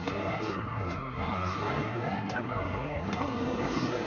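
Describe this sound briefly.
Pickup truck doing burnout donuts: its engine revs up and down over and over while the rear tyres spin and screech on the asphalt. Crowd voices sit underneath.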